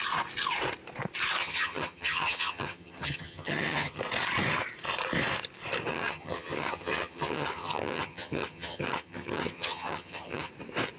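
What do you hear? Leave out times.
A person biting and chewing a crisp, granular purple star-shaped block: a dense, continuous run of crunches and crackles.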